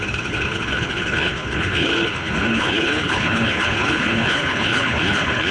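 Motocross dirt bike engine revving hard, its pitch sweeping up and dropping again several times a second as the throttle is worked and gears are changed, over a steady rushing noise.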